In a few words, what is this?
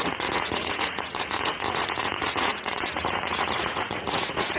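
firecrackers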